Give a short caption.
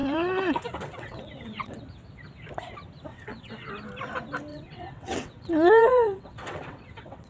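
Chickens clucking close by.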